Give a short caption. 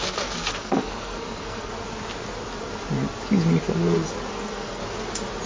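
Honeybees buzzing around an open hive during an inspection, a steady hum.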